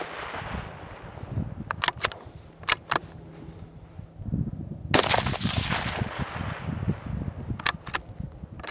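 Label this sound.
rifle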